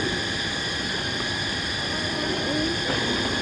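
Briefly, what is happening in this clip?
Steady high-pitched drone of forest insects such as cicadas and crickets, unchanging throughout.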